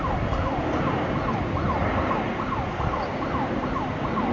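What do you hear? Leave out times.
Twin-engine jet airliner on final approach, a steady engine rumble.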